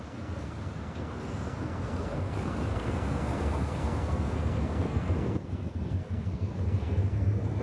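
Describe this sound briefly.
Tatra T6B5SU tram gathering speed and running along the track, its wheel and running noise mixed with wind rushing through an open window vent.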